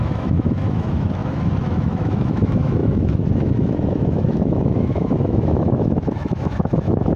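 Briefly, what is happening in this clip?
A motorcycle riding along a street, its engine running under a loud, steady rush of wind noise on the microphone.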